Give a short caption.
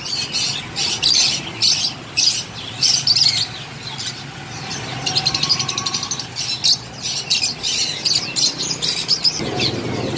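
Many small caged birds chirping and twittering in a dense, continuous chorus.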